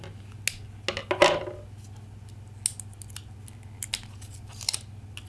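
Scissors snipping the plastic shrink wrap on an AA battery, with a crackly cut about a second in. Then scattered light clicks and crinkles as the wrap is peeled off by hand, over a steady low hum.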